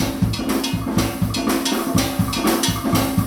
Bumerang band (Zagreb), HR, gig.
You can hear marimbas and various percussion instrument in a medieval solid rock amphitheater with a wooden roof.